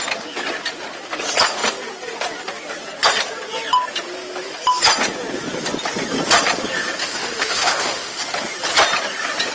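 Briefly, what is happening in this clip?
Steam-driven ratchet wheel of a Cugnot fardier replica clicking as the carriage moves.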